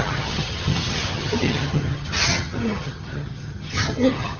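A person breathing hard and letting out short grunts, with a few brief soft knocks in between.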